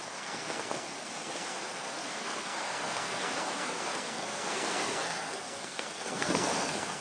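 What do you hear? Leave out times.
Skis hissing and scraping over the snow through turns, with wind rushing over the microphone; the rush swells and eases.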